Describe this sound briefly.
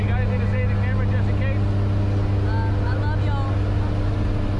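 A jump plane's engines and propellers drone steadily, heard from inside the cabin, with unclear voices of the passengers over the noise.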